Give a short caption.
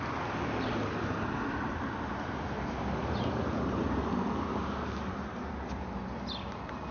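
Street traffic, with a vehicle passing close.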